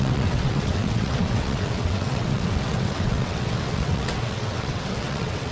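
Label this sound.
thunderstorm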